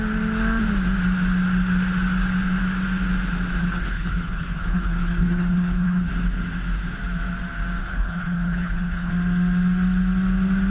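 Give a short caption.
Honda CBR600RR's inline-four engine running under way, its note slowly climbing and easing with the throttle and jumping in pitch a few times.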